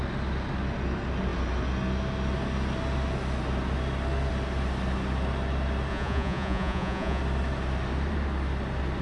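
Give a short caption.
Heavy diesel engine of the Volvo A30C articulated hauler running at a steady idle.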